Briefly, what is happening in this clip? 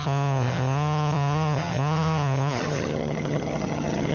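Two-stroke Stihl chainsaw revving in repeated runs between idles, its pitch wavering up and down as it cuts into eucalyptus wood. A couple of sharp knocks come in a lull between runs.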